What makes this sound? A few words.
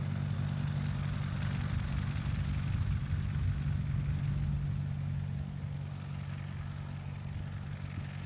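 vehicle engine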